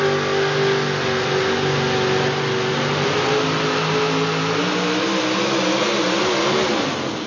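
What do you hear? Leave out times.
Modified pickup pulling truck's engine under full load dragging a weight-transfer sled.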